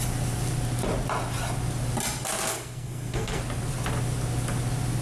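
Kitchen knife cutting into a butternut squash, the blade knocking sharply on the cutting surface about six times at irregular intervals. The cook says the knife needs sharpening.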